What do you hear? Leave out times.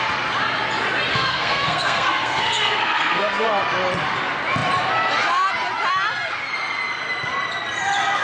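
Gym sounds of a girls' volleyball rally. Sneakers squeak on the hardwood court, the ball thuds off hands and arms now and then, and players and spectators call and shout.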